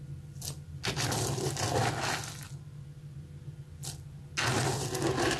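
Metal measuring spoon scooping through dry hamster seed-and-pellet mix in a plastic tub: soft rustling and scraping of seeds and pellets in two spells of a second or two, with a couple of light clicks.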